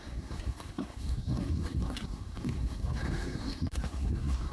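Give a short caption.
Footsteps on a stony dirt trail during a steady uphill walk.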